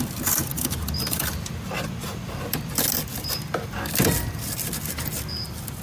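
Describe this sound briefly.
Scattered clicks, rattles and crackles of wires and charred control-board material being handled inside a gas pack unit.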